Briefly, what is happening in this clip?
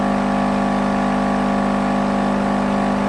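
Ural TT 10 car subwoofer driven with a steady sine test tone at about 1,260 W, more than double its rated 500 W, producing a loud, unchanging low note with a buzz of many overtones.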